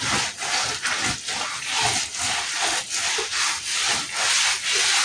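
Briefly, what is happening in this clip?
A bare hand smearing and smoothing wet mud plaster over an earthen wall: faint, repeated rubbing strokes.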